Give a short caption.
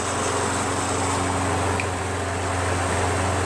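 Briggs & Stratton single-cylinder engine of a Toro Recycler walk-behind mower running steadily.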